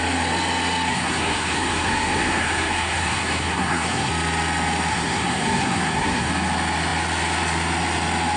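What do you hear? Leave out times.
Kubota B2710 compact tractor's three-cylinder diesel engine running steadily as the tractor drives and mows with its belly mower deck.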